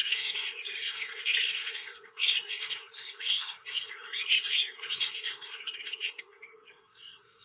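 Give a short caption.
Budgerigars chattering and squawking in a dense, continuous stream of calls.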